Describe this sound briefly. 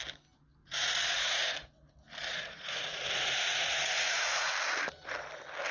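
Turbo Racing C64 1:76 micro RC drift car's tiny electric motor and gears whirring as it drives.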